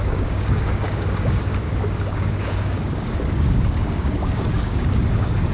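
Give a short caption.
Wind rumbling on the microphone, with a steady low drone underneath.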